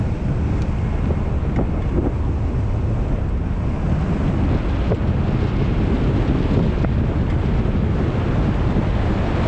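Wind buffeting the outside-mounted camera microphone of a Ford Bronco driving on a dirt track: a steady low rumble, with a few faint ticks.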